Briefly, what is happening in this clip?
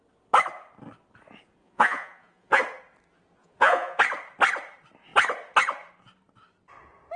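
Several dogs barking angrily one after another: sharp, loud barks coming singly and in quick runs of two to four, with short pauses between runs.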